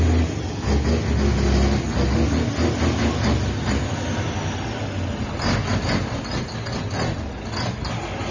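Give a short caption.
Old dump truck's engine running and pulling away under load, its note rising and falling several times as it changes gear.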